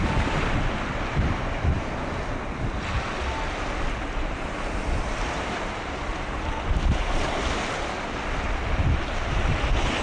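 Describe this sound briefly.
Strong wind buffeting the microphone in gusts over the wash of choppy waves.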